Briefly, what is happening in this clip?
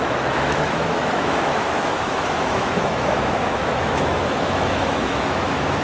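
Steady rumble of road traffic, cars driving across a railroad grade crossing, with a faint low engine hum.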